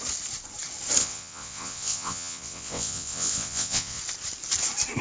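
A dog rolling and rubbing itself in dry grass and fallen leaves, the grass rustling and crackling with scattered light clicks. Just before the end a pitched voice begins, rising and falling.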